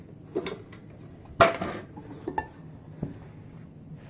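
Deep frying pans being handled and turned over: a couple of light clinks, then a louder knock of cookware with a short ring about one and a half seconds in, and a few softer taps near the end.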